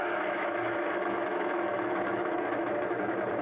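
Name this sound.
drill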